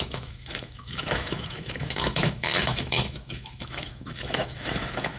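Plastic cable ties being pulled tight around computer cooling fan frames: faint, irregular ratcheting clicks mixed with the rustle of handling plastic and wires.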